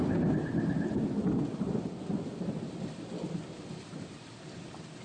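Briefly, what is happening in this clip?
Steady rain falling on wet pavement, with two long rolls of thunder.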